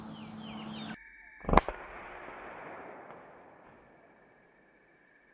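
A single .22 rifle shot about one and a half seconds in, dull and muffled, with an echo trailing off over the next two seconds. Before it, a steady high insect drone that cuts off suddenly.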